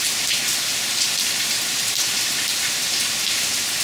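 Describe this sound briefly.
Rain falling into a pool of water: a steady hiss dotted with the ticks and plinks of single drops splashing.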